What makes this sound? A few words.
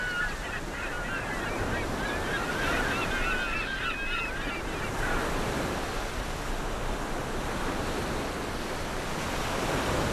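ocean waves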